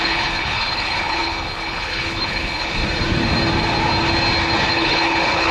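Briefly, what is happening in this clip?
Airbus A310 (CC-150 Polaris) twin turbofan jet engines at take-off thrust as the aircraft lifts off and climbs away.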